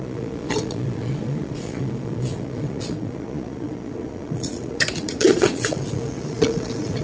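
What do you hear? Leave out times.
Small plastic blender cup being filled by hand.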